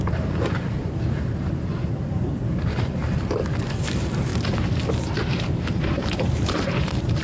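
Hands working wet red dirt in a basin of water: scattered small squelches, crackles and drips of crumbling mud, with two louder wet knocks, one a little before halfway and one near the end. A steady low rumble runs underneath.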